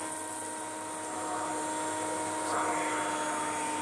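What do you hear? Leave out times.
Kirby G6 vacuum cleaner's motor running with a steady high whine as its hose and upholstery nozzle suck up dry rice from a carpet mat, with a few short crunchy, rattling swells as grains go up the hose.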